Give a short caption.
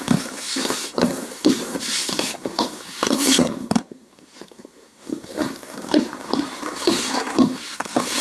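Clip-clop taps imitating a horse's hoofbeats as a toy horse is played along.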